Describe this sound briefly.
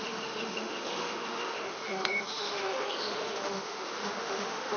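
Honeybees buzzing on the comb: a steady, wavering hum from many wings inside the hive.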